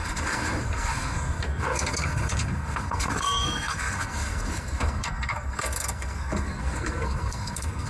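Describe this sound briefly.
A socket ratchet clicking in short runs and metal tools clinking against the car's underside while the gearbox-to-subframe bolt is worked loose.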